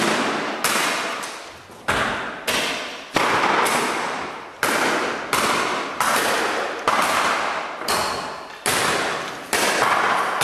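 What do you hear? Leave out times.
Electric guitars being smashed against the floor and struck with hammers: a rapid, irregular series of loud crashing hits, each ringing out and fading.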